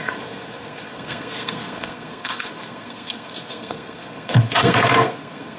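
PTFE (Teflon) thread-seal tape being wrapped by hand onto a small threaded pipe fitting: faint rustling and soft clicks, then a louder burst of rapid crackling clicks lasting under a second, about four and a half seconds in.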